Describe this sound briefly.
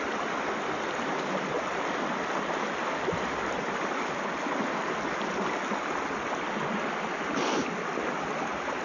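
Steady rush of water running through a shallow river riffle.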